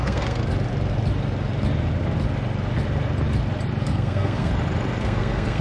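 Motor-driven sugarcane juice crushing machine running, a loud steady mechanical drone.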